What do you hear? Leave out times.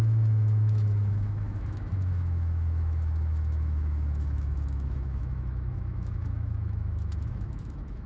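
The 1991 Mercedes-Benz 300TE's AMG 3.4-litre 24-valve straight-six, heard from inside the cabin while driving.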